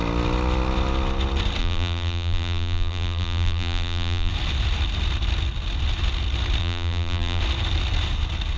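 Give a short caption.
BMW R 1200 GS Adventure's boxer-twin engine at road speed under heavy wind rush on the microphone.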